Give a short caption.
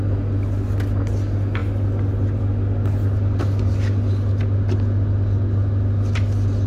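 Kyocera TASKalfa 4053ci multifunction copier-printer running with a steady low hum from its fans and motors.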